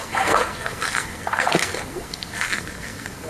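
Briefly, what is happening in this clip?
Water splashing and sloshing in irregular bursts as a hooked fish thrashes at the surface on the line.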